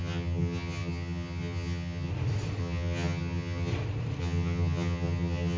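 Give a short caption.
Passenger train rolling slowly along the rails, heard from an open coach door.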